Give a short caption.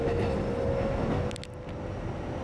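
Keikyu New 1000 series train's Toyo Denki IGBT-VVVF inverter and traction motors whining, heard inside the passenger car. The pitch rises steadily as the train accelerates, over the rumble of the wheels on the rails, with a few sharp clicks.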